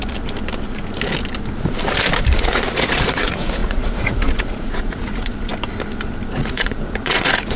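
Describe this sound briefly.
Crinkling and rustling of something being handled, with scattered clicks and knocks.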